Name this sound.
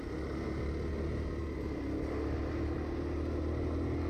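ATV engine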